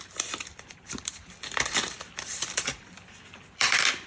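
Crinkling of a clear plastic zip pocket in a ring binder as it is handled and £1 coins are slipped in, with light coin clicks. Near the end there is a short, louder clatter of a die rolled into a dice tray.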